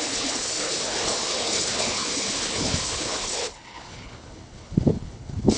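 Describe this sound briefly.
Paint spray gun on an extension wand hissing as it sprays acrylic latex roof coating. It sprays in three passes.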